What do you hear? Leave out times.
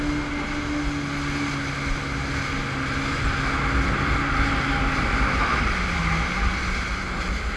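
2005 Yamaha FX Cruiser High Output jet ski's four-stroke engine running at speed, its note steady but easing and picking up again a few times as the throttle changes. Rushing water and wind on the microphone run underneath it, with a few sharp knocks as the hull hits chop and wake.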